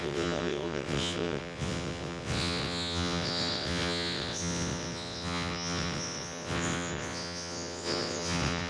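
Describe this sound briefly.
A basketball bouncing on a hardwood gym floor, repeated bounces ringing in a large hall, with voices on and off.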